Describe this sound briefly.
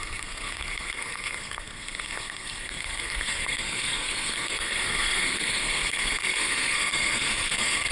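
Sea kayak surfing breaking boat-wake waves: a steady rush of foaming water around the hull, with frequent sharp splashes and taps.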